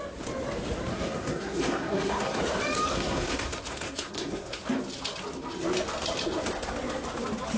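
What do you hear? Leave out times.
Pigeons cooing over and over in an enclosed coop, with scattered clicks of movement.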